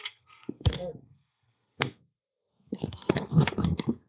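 Handling noise of plastic model train cars on the track: a knock about a second in, a single click at two seconds, then a dense run of small clicks and rattles in the last second.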